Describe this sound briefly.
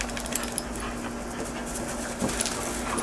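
Dogs panting and scuffling as they play-fight.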